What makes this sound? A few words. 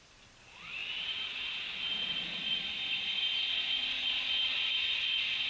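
motor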